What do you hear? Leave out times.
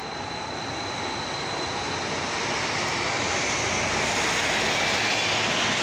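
Bogestra B80D Stadtbahn light rail cars passing at speed.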